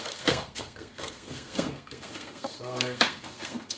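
Cellophane-wrapped parts and a cardboard box being handled: rustling with a string of light knocks and clicks. A brief murmured voice sound comes about three seconds in.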